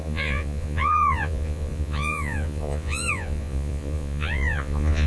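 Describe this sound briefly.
Nine-day-old Bengal kittens mewing.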